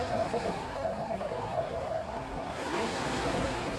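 Steady surf and wind noise from the beach, with faint Morse code (CW) tones keyed on and off from a radio: a higher note in dots and dashes for the first two seconds, then a lower note in longer dashes near the end.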